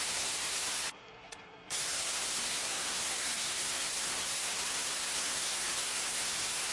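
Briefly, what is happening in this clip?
Steady hiss of an RTL-SDR receiver demodulating FM on the BlueWalker-3 satellite's 437.5 MHz downlink.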